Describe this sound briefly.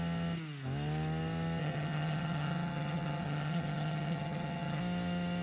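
Echo 22cc two-stroke brush cutter engine revved up to full throttle and held there.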